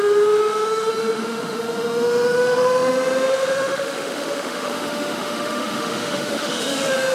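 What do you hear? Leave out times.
Electric go-kart motor whining at speed.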